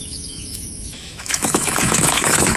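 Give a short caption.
A car tyre rolling slowly over small objects on asphalt and crushing them in turn.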